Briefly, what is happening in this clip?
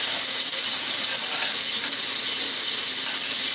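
Rice being stirred in a stainless steel pot on a gas stove: light scattered clicks and scrapes of the spoon against the pot over a steady hiss from the cooking, with a few louder knocks.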